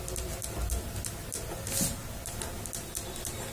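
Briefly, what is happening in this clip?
Pen writing on paper.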